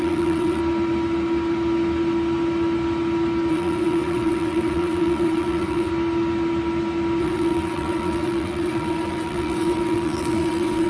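Steady machine hum, a strong constant tone over a hiss. Near the end, several sharp clicks as the parts washer's HEAT rocker switch is pressed.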